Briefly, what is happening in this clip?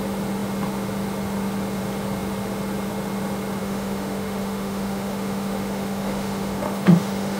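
A steady low electrical hum under quiet room tone.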